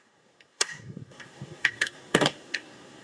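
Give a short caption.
Workshop handling sounds: scattered clinks, taps and knocks of metal parts and hand tools, irregular and of varying loudness.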